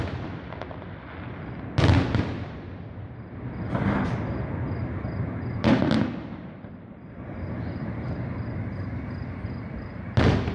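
Aerial fireworks shells bursting overhead: a few sharp bangs a couple of seconds apart, one a quick double, with a steady crackling hiss between them.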